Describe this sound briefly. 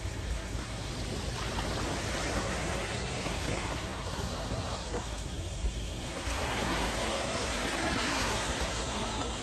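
Small waves washing up onto a sandy beach.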